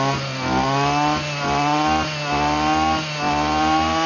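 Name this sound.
brush cutter engine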